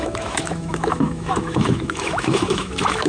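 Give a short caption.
Small wooden boat on the water: repeated knocks and clatter against the hull, with water splashing and lapping around it.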